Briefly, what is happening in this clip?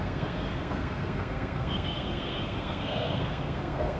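Steady, even rumble of a Boeing 787-8's jet engines running as the airliner moves along the runway.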